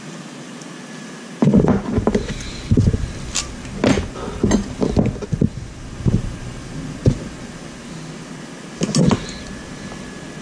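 Small hand tools and shock parts being handled and set down on a table: a couple of seconds in, a run of irregular clicks and knocks that lasts a few seconds, then a single short cluster near the end.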